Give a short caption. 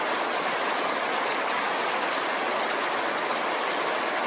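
Glacial meltwater mountain stream rushing and churning over boulders: a steady, unbroken roar of white water.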